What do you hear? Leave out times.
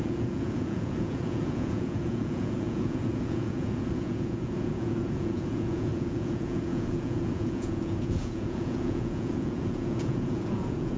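Airbus A300-600 airliner cabin noise on approach with flaps out: a steady rush of engine and airflow noise.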